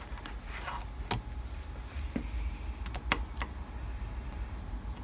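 Hex key turning a small steel grub screw down into a threaded hole in a lathe tailstock part: a few sharp metallic clicks, the clearest about a second in and again about three seconds in, over a faint low hum.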